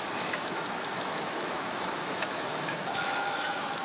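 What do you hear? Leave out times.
Steady rushing noise.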